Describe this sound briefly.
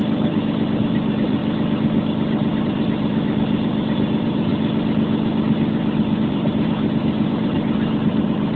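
Diesel engine of a Volvo 360 hydraulic excavator idling steadily, an even low hum with no change in speed.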